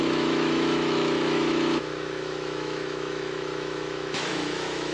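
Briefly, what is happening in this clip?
Small rope-start gasoline engine running steadily after being started on choke.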